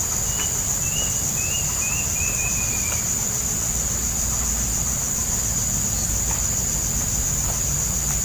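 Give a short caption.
Steady high-pitched drone of insects, over a low rumble.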